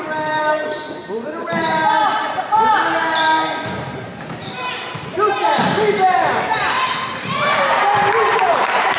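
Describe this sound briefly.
Basketball game sounds in a school gym: the ball bouncing on the hardwood floor, shoes squeaking, and players and spectators calling out, all echoing in the hall.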